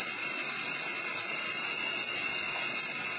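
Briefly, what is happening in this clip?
A steady, high-pitched chorus of night insects chirring without a break.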